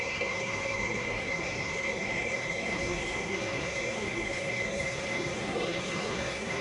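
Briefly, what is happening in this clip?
Boeing 787-8's General Electric GEnx turbofan engines at takeoff thrust as the airliner climbs away: a loud, steady jet roar with a high whine held through it.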